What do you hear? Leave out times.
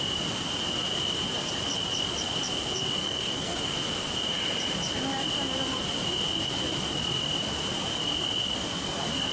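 Crickets chirping in a steady, high, nearly unbroken trill.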